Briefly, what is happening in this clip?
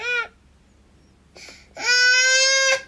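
A baby crying.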